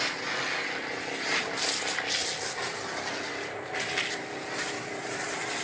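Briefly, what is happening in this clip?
Water from a hose spraying and splashing onto a soapy truck cab, a steady hiss that surges as the stream moves, over a continuous machine hum.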